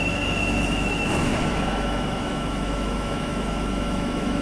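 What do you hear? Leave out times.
Madrid Metro train at a platform closing up and starting off. There is a short hiss of air.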